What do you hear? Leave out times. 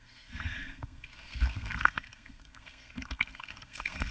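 Water splashing and sloshing around a camera held at the waterline, dipping in and out of the surface, as a scuba diver swims on the surface. It comes as irregular splashes and clicks.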